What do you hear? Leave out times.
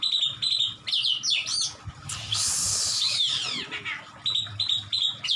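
Caged oriental magpie-robin (kacer) calling in an agitated, aggressive state.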